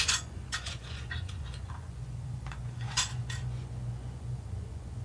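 Scattered light clicks and knocks of hard plastic being handled as the rubber boot and bulb are taken off a 1999 Toyota 4Runner headlight housing, the sharpest click a little past halfway, over a low steady hum.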